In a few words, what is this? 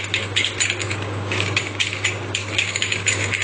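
idiyappam press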